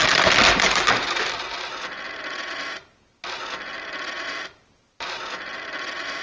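A sudden jingling, metallic clatter of many small clicks, like coins spilling, dying away over about a second and a half. Three much fainter, evenly spaced bursts of noise follow.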